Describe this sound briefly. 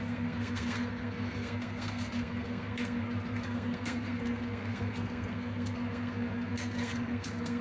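Steady hum of kitchen equipment, with scattered light clicks and knocks from dry spaghetti, packaging and pans being handled at the stove.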